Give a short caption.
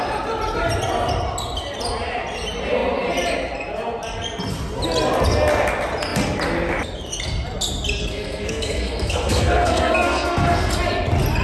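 Live sound of a basketball game in a gym: the ball bouncing on the wooden court, with players' voices calling out, echoing in the large hall.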